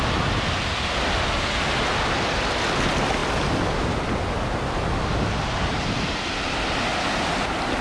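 Ocean surf washing up the beach in shallow foam, with wind buffeting the microphone and a steady low rumble.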